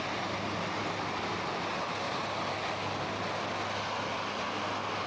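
Large transport aircraft flying past: a loud, steady engine drone with a low hum underneath.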